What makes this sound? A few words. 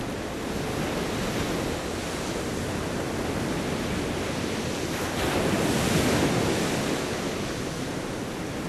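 surf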